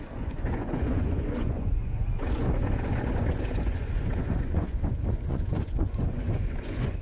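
Wind buffeting the camera microphone as a mountain bike descends a rough dirt trail at speed, with tyres rolling over the dirt and frequent clicks and rattles from the bike's chain and frame over bumps.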